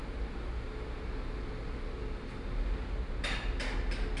Taichung Station - Next to the station
Station broadcast messages, Railway Construction, Birdsong, Zoom H4n + Soundman OKM II
Dong District, Taichung City, Taiwan